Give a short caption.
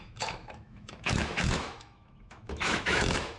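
A ratchet driving in the flange bolts of an intake runner.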